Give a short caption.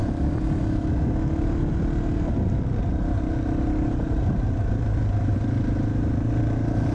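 Yamaha TTR 230's single-cylinder four-stroke engine running under way on a dirt trail, its pitch rising and falling with the throttle.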